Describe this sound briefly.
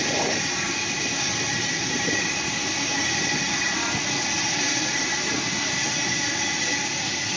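Sydney Trains Millennium (M set) double-deck electric train moving past along the platform.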